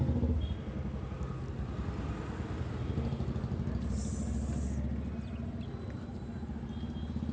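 A motor vehicle's engine running with a steady low rumble. A brief high hiss comes about three and a half seconds in.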